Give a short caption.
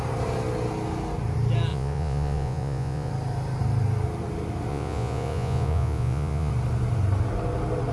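Car engines revving and accelerating.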